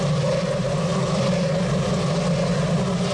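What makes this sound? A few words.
car interior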